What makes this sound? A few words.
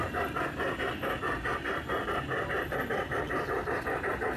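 model locomotive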